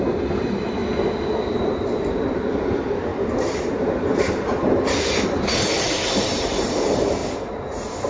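Electric multiple-unit passenger train rolling away from the platform with a steady rumble and a faint high whine. From about three and a half seconds in it gives several bursts of high-pitched wheel squeal, and it fades a little near the end.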